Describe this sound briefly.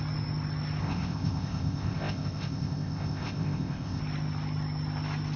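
Steady hum of an air pump aerating a tub of koi, with air bubbling into the water.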